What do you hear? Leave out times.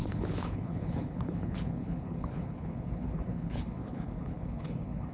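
Light rustling and a few sharp clicks from a plastic blister pack being handled and set against the wall, over a low steady room hum.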